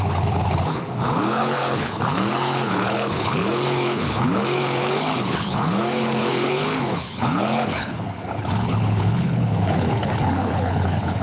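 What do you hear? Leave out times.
Rock bouncer buggy engine revving hard over and over at full throttle, its note swooping up and down in quick blips.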